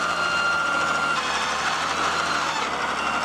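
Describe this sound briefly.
Caterpillar 950F wheel loader running under load.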